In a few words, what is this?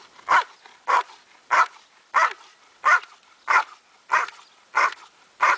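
dog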